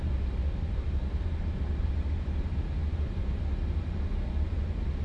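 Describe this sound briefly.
Steady low rumble inside an Airbus A320's flight deck as it taxis after landing, the engines at idle.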